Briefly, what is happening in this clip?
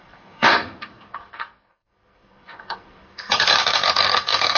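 MIG welder tacking a steel repair panel.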